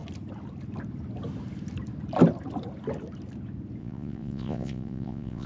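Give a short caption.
Steady wash of sea water and wind around a small outrigger boat drifting at sea, with half a dozen short sharp knocks and clicks scattered through it.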